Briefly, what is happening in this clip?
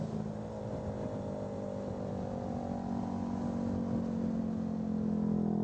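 Honda CB125R's single-cylinder four-stroke engine breathing through a Leovince LV ONE Evo aftermarket muffler, heard from on the bike as it is ridden.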